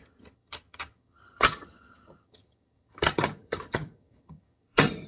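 Small hand tools being put away into a case: an irregular scatter of sharp clicks and knocks, with a quick cluster past the middle and a loudest knock near the end that leaves a brief ring.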